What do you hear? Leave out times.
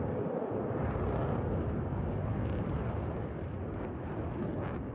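Jet aircraft flying past low at an air show.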